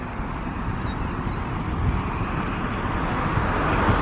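Wind buffeting the microphone outdoors: an unpitched rush with a rumble underneath that grows gradually louder.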